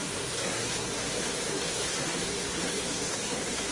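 Steady, loud drone of factory machinery, an even mechanical hum with a few constant held tones running through it.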